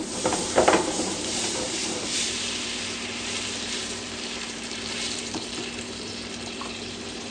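Beef broth poured from a carton into a hot skillet of mushrooms sautéing in butter, the pan sizzling hard as the liquid hits. A few splashes about a second in, then a steady sizzle over a faint low hum.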